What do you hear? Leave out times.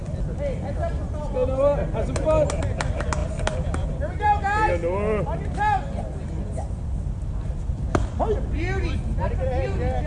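Players and spectators calling out across a baseball field, scattered and unclear, with a louder stretch of voices late on, over a steady low rumble.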